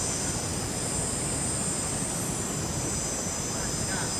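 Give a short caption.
Steady shrill chorus of insects, several high tones held together without a break.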